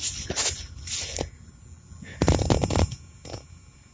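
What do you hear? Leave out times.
Scratchy rubbing and rustling of a phone being handled against its microphone, in several short bursts.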